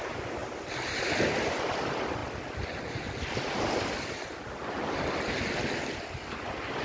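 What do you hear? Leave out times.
Small waves breaking and washing up a sandy beach.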